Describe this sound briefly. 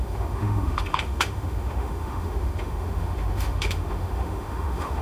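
Eating by hand from a clear plastic food box: irregular sharp clicks and crackles from the plastic box being handled and from chewing, over a steady low hum.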